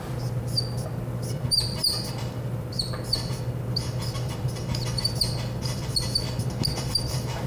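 Whiteboard marker squeaking across the board in a run of short high strokes as letters are written, the loudest squeaks about two seconds in. A steady low hum runs underneath.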